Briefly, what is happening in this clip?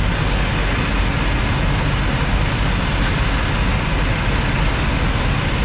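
Steady low rumble of running vehicle engines and road traffic, with a few faint clicks.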